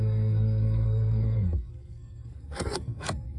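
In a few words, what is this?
electric motor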